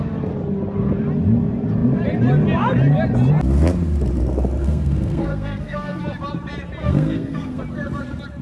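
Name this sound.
car engine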